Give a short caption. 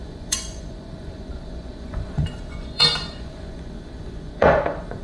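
Kitchenware clinking and knocking as a side dish is served: wooden chopsticks and a white pot tapping against a glass bowl in sharp, ringing clinks.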